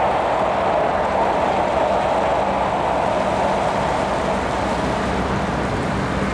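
Steady rush of water spray from a drive-through heavy-duty truck wash, with a low engine hum from the truck underneath that grows a little stronger about two and a half seconds in.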